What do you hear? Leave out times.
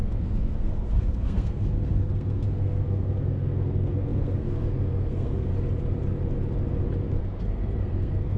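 Scania R450 lorry's 13-litre straight-six diesel running under way, with road rumble.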